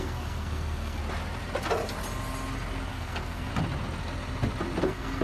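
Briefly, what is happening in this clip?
Side-loading garbage truck's diesel engine running steadily.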